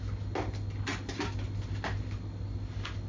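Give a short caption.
A sharp click.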